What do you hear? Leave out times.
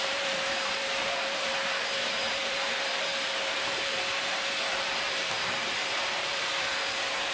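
Vacuum cleaner running steadily as it is pushed over carpet: a rush of air with a steady motor whine over it.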